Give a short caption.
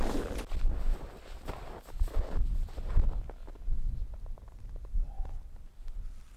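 Footsteps crunching through snow, with wind rumbling on the microphone.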